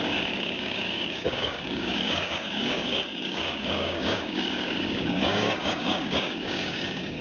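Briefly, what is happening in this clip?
Gas chainsaw running at the base of a white pine, revving up and dropping back as it cuts into the trunk to fell the tree.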